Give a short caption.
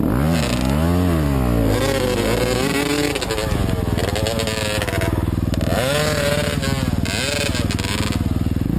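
Yamaha YZ250FX 250cc four-stroke single-cylinder dirt bike engine under race riding. The revs rise and fall over and over as the throttle is worked.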